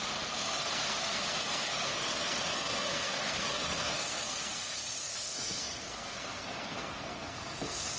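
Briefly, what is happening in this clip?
Railway ballast hopper wagons rolling slowly past and discharging crushed stone through their bottom chutes onto the track.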